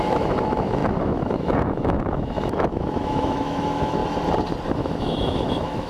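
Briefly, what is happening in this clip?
Motorcycle running along a road at low speed, its engine noise mixed with wind on the microphone.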